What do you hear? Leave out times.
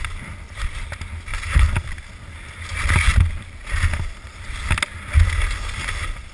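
Skis hissing and scraping over chopped-up snow through a series of turns, with wind rumbling on the microphone.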